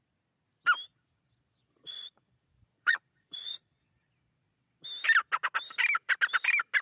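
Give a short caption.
Grey francolin (teetar) calling. It starts with soft, quick notes.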